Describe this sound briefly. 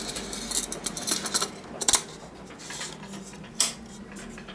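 Plastic bayonet lens hood being twisted onto the front of a Nikon 24-70mm f/2.8 zoom lens.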